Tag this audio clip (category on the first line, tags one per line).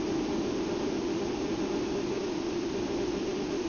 Soundscapes > Nature
weather-data
raspberry-pi
alice-holt-forest
natural-soundscape
Dendrophone
artistic-intervention
phenological-recording
soundscape
nature
data-to-sound
sound-installation
field-recording
modified-soundscape